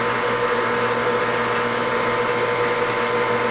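Steady electrical hum made of a few fixed tones over a faint even hiss, unchanging throughout.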